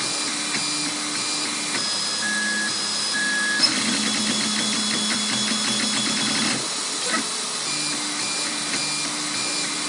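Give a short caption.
MendelMax 2 3D printer's stepper motors moving the print head over a small ABS cube: a whine of steady tones that jump from one pitch to another as the head changes moves.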